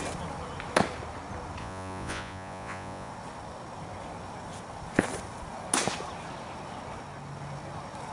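Sharp leather pops of baseball pitches smacking into a catcher's mitt: two pairs of cracks, one pair early and another about four and a half seconds in.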